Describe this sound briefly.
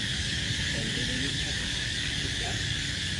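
A steady, high-pitched insect chorus droning without a break.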